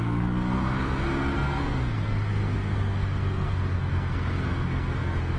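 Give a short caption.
Ducati Monster 1200S's L-twin engine with its stock exhaust, under way.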